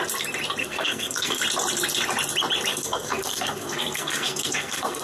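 Ducklings paddling and dabbling in shallow water in a plastic tub as they snatch up minnows: light, irregular splashing and water sloshing.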